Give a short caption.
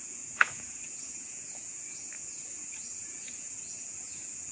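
Steady, high-pitched insect chorus shrilling without a break.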